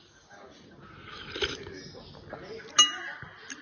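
A metal spoon clinking against a ceramic plate: one sharp, ringing clink about three seconds in and a lighter tap just after, with soft scraping of the spoon in the dish before.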